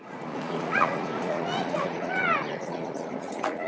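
Outdoor park ambience: a steady background of distant voices, with a series of short, high, rising-and-falling calls.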